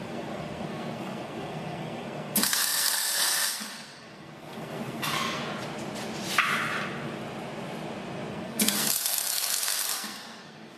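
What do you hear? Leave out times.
MIG welder laying short tack welds on steel tube.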